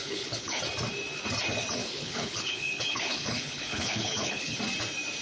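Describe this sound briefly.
E-cigarette packaging machine running in automatic mode: a dense, continuous clatter of rapid clicks and knocks from its mechanism and the boxes moving along the outfeed conveyor. A faint high tone comes and goes over the clatter.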